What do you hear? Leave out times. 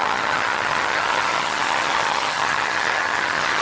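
Twin turboprop engines of a Beechcraft King Air 350 running at taxi power.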